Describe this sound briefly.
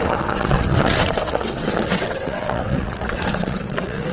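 Mountain bike tyres rolling over dry fallen leaves and forest dirt: a continuous crackling rustle, with rattles and knocks from the bike over bumps.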